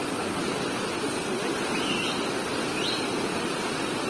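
Steady rush of a fast, muddy river churning in whitewater around a concrete bridge pier.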